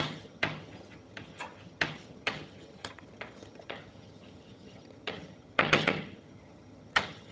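Chalk tapping and scraping on a blackboard as dots and a line are drawn: a series of sharp taps, one or two a second, with a tight cluster of louder strokes about five and a half seconds in.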